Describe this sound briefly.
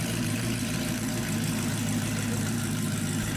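Mazzanti Evantra's V8 engine idling steadily as the car rolls down the transporter ramp.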